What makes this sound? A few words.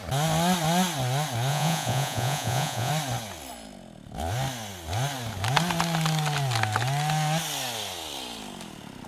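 chainsaw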